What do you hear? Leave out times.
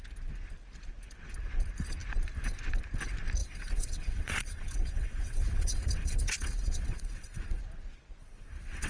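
Metal tags and harness rings jangling on a trotting beagle's collar, over a low rumbling from its movement.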